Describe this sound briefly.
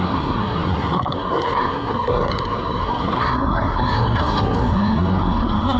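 Steady, loud mechanical noise of running machinery.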